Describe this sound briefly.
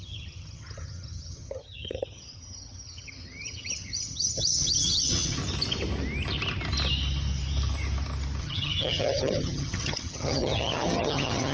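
Birds chirping in a wooded swamp.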